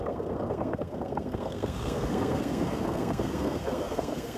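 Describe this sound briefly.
Kubota tractor's diesel engine running hard under load while its tyres churn and splash through flooded mud, hauling a trailer of rice sacks.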